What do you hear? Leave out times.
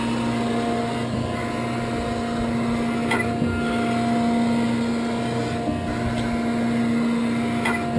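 Gallmeyer & Livingston Grand Rapids Model 560 surface grinder running, its electric drive and hydraulic motors giving a steady hum with a couple of steady tones.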